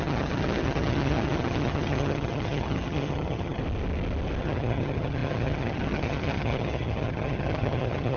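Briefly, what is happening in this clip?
Freight train led by BNSF ES44C4, BNSF C44-9W and NS SD70M-2 diesel locomotives approaching and passing close by, very loud. The deep rumble of the diesel engines builds first.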